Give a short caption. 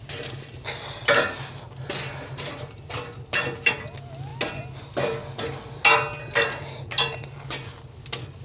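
A metal poker knocking, scraping and clinking against the firebox grate and steel walls of an offset smoker as it shifts burning oak and pecan logs. The knocks come irregularly, a few sharper strikes standing out, over a low steady hum.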